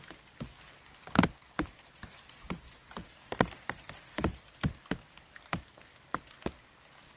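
Irregular sharp knocks and snaps, roughly two a second at uneven spacing, the loudest about a second in.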